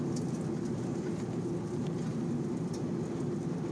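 A steady low mechanical hum from an unseen machine, with faint rustles of a paper flyer being handled.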